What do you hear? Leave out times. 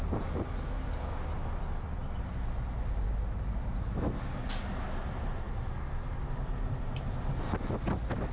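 Heavy-duty tow truck's diesel engine pulling away and accelerating, heard from inside the cab, its pitch climbing and dropping in steps as it works up through the gears. Road noise and knocks and rattles from the cab build as the truck gets up to speed.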